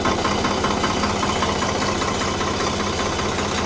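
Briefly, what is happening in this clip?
1975 Ford 550 backhoe's diesel engine idling steadily.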